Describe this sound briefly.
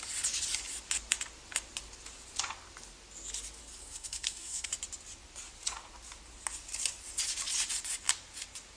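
Comic-book pages being turned by hand one after another, with quick, irregular paper rustles and flicks.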